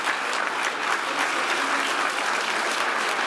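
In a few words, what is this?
applause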